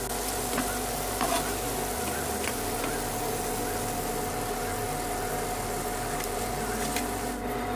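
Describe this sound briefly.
Steady electrical buzzing hum from an induction cooktop heating a pan of oil.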